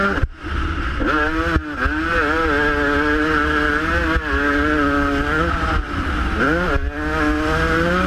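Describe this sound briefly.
Dirt bike engine revving hard while being ridden, its pitch climbing and falling back over and over as the throttle is opened and chopped. There are brief cut-outs between pulls, and steady wind rumble on the helmet-mounted camera.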